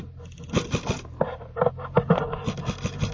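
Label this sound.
airsoft gun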